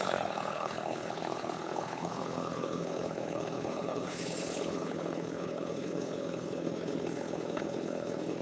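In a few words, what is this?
chainsaw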